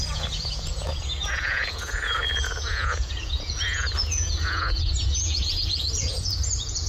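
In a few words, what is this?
frog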